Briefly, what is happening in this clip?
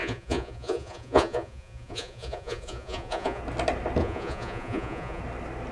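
Daniels DRP9 lens pliers clicking and clacking as they are handled over a wooden tabletop: a few separate sharp clicks.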